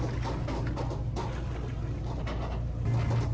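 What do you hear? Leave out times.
Broth splashing as it is poured from a red strainer into a large stainless-steel stockpot, with scattered clatter.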